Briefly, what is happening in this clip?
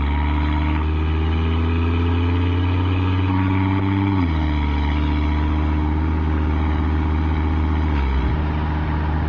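Audi RS3 8V's turbocharged 2.5-litre five-cylinder heard at the rear exhaust, both exhaust valves held open by an aftermarket SST valve controller, pulling along at moderate speed.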